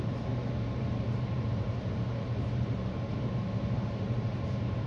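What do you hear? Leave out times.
EXO commuter train heard from inside the passenger coach while running: a steady low rumble of wheels on rails, with a faint steady hum and a few light clicks.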